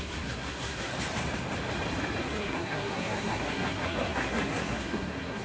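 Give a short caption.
Freight train cars rolling past close by, a steady run of wheels clicking over the rail joints.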